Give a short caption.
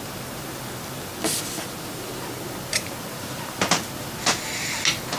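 Light clicks and taps of AAA Eneloop batteries being handled and set into the cardboard tray of their paper package, about half a dozen separate small knocks.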